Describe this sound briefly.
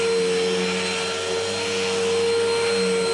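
Bissell Helix upright vacuum cleaner running on carpet, its motor holding one steady humming pitch with a hiss of airflow over it. The loudness swells and dips slightly as it is pushed back and forth.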